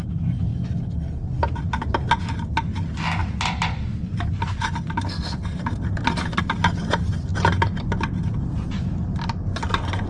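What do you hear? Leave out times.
Oil filter housing cap being screwed by hand into its mount, with rubbing, scraping and many small clicks as it turns. A steady low hum runs underneath.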